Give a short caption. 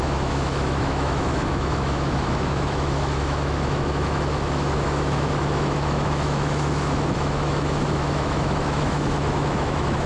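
Motorcycle engine running at a steady cruising speed with constant wind and road noise.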